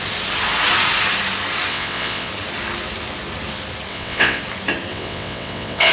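Wheat dosa batter sizzling on a hot dosa tawa as more thin batter is poured from a ladle into the gaps and spread. The sizzle swells about half a second in, and a few sharp clicks come near the end, the last the loudest.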